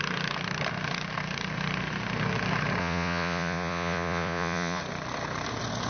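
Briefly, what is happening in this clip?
Engine of a snow-removal machine running steadily, a low engine hum under a broad rushing noise.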